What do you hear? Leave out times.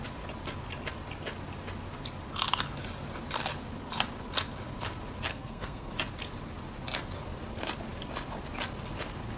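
Close-miked chewing and crunching of raw vegetables and chili dipped in sambal, with wet mouth sounds and scattered sharp crunches.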